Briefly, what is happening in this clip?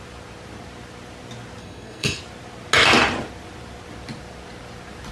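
A few sharp, separate clicks and knocks as fingers and a small tool work loose a plastic connector on a Ninebot ES2 scooter's lithium battery pack.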